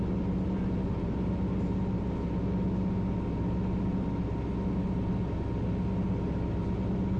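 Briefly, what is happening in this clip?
1994 TMC RTS transit bus's Detroit Diesel Series 50 four-cylinder diesel running steadily, heard from on board: a loud, even engine drone with a steady whine above it.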